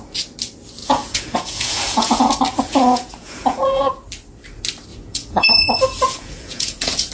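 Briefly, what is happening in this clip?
A Korean Ogye black chicken clucking in several short runs of calls.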